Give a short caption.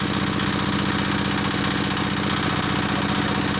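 Mini screw press for palm oil running steadily under load, its screw crushing palm fruit through the barrel cage. It makes a steady hum with a fast, even rattle.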